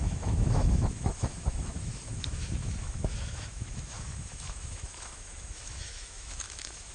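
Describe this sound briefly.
Footsteps and handling knocks from a camera held in the hand while walking along a grass trail.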